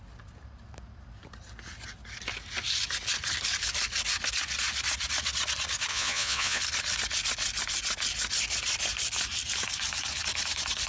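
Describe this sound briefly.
Wet sandpaper rubbed rapidly back and forth by hand over a rusty chrome wheel rim, a fast scratchy scraping.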